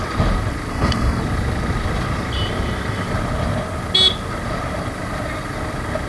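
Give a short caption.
Suzuki Gixxer motorcycle's single-cylinder engine running steadily while riding, with road noise.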